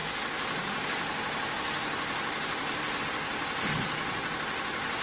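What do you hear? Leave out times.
Butterfly ten-head, nine-needle embroidery machine running steadily at 750 rpm while stitching garments, a dense, even mechanical noise.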